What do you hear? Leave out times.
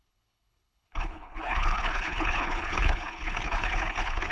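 Onboard audio from a GoPro mounted on a battery-powered Traxxas RC car driving over grass.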